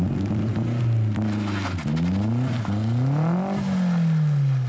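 Rally car engine accelerating through the gears, its pitch climbing and dropping back at each shift, twice in quick succession about two seconds in. It peaks near four seconds, then falls steadily.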